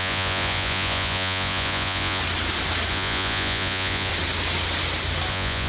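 Water rushing through the open paddles of a canal lock gate into the lock chamber as the lock fills, a steady, unbroken rush of white water.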